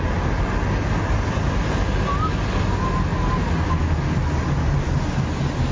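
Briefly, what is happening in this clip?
Steady road and wind noise from a moving car: a constant low rumble with hiss over it.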